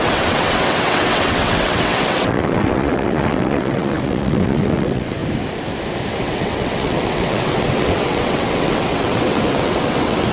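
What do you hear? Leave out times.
Sea surf breaking and washing up the beach, a continuous rush of water, with wind on the microphone.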